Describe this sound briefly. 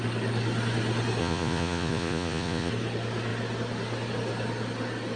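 Electric stone flour mill (atta chakki) running and grinding grain: a loud, steady motor hum under a dense grinding rattle.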